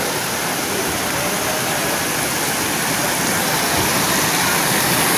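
Rain-curtain fountain: many thin streams of water falling into a shallow pool, making a steady, even splashing.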